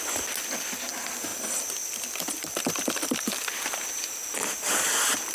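Footsteps crunching through leaf litter on the forest floor, with a quick run of loud steps about halfway through and a few more near the end.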